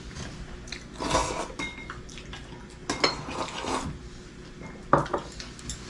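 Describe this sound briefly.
Chopsticks and a spoon clinking and tapping against ceramic and wooden bowls during a meal: a dozen or so short, irregular clinks over a faint steady hum.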